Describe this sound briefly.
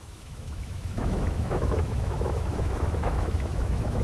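A long roll of thunder over steady rain.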